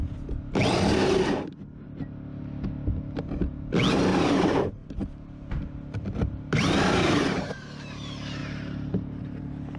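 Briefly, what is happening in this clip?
Cordless drill spinning a two-inch hole saw through the wooden roof decking, cutting vent holes between the rafters.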